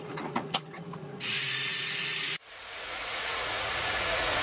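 Dekton DK115 mini tile-and-wood cutter's electric motor switched on, running unloaded with no blade fitted. A few handling clicks come first, then a loud rushing sound about one and a half seconds in, then a high whine that falls steadily in pitch as the motor spins.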